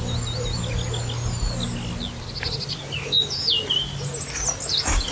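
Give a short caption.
Small songbirds singing and chirping, many short varied notes, faint over a steady low background hum.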